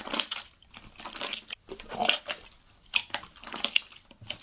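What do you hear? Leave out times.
Hands squishing and stretching a large sheet of white slime: irregular wet squelching and crackling, with a few deeper pops as air trapped under the slime is pressed out.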